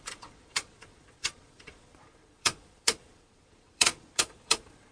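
Detented rotary selector switches on a Tektronix 465 oscilloscope's front panel clicking as the knob is turned step by step: a series of sharp clicks at uneven intervals, with four in quick succession about four seconds in.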